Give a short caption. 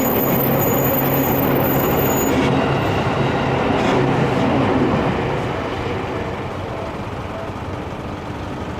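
Seibu Shinjuku Line electric commuter train rolling across a level crossing, a steady rumble with road traffic passing.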